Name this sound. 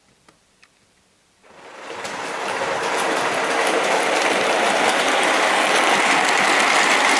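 model train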